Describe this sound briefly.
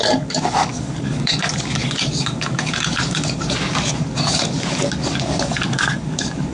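Small whisk and plastic measuring spoon tapping and scraping against a ceramic mixing bowl and a metal baking powder can while dry cornbread ingredients are whisked and measured. Irregular clicks and scrapes.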